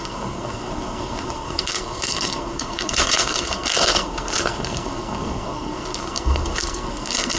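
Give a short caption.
Trading-card packaging being torn open and crinkled by hand: faint, short, scattered rustles and crackles, with a few louder clusters.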